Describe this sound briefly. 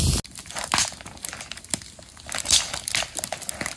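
Wood campfire crackling, with sharp pops over a steady hiss.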